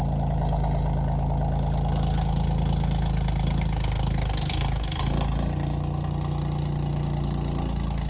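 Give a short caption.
Decatted BMW F20 118i running through a dual exhaust with four-inch carbon tips, a steady low drone at around idle.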